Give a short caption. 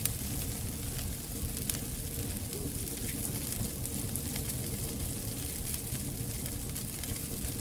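Wood fire crackling steadily in a fireplace.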